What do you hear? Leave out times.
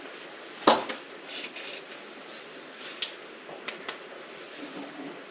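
Small clicks and knocks of hands handling a plastic fairy-light reel as its thin wire strand is pulled off.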